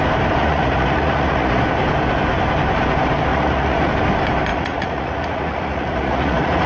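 Truck engine idling, a steady rumble throughout, with a few faint clicks about halfway through and near the end.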